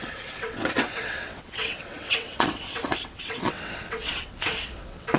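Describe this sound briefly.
A metal BB-gun lever handled over a wooden moulding board, giving irregular small clicks, knocks and scrapes as it is turned, tapped and dusted with parting powder.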